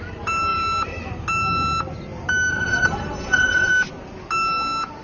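Dish TV set-top box's signal-finder tone: short beeps of about half a second, roughly one a second, six in all. Their pitch steps a little up and down from beep to beep. The tone grows higher and thinner the better the dish picks up the satellite signal.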